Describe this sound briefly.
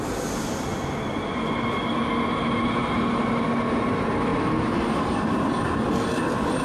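Electric S-Bahn multiple unit pulling out along the platform, its traction drive whining and rising in pitch as it gathers speed, growing steadily louder.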